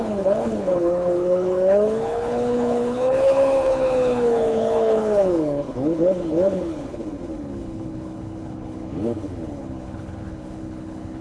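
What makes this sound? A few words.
motorcycle engine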